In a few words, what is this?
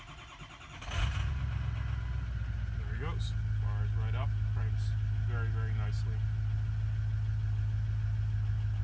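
diesel engine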